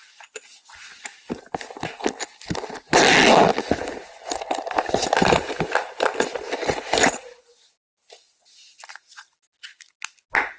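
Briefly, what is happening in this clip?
Close-up ASMR handling of makeup products and slime.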